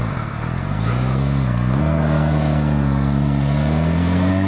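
Suzuki GSX-R600's inline-four engine accelerating, its pitch rising, dropping briefly at a gear change about two seconds in, then climbing steadily again, with wind noise.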